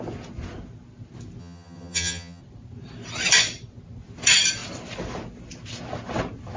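A pair of metal sai clinking together: three sharp, ringing clinks about one and a half, three and four seconds in, the middle one much the loudest, as the sai meet crossed overhead. Fainter irregular brushing sounds follow.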